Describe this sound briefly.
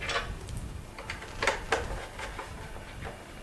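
Screwdriver turning out screws on an air compressor's plastic switch housing: scattered small clicks, taps and scrapes.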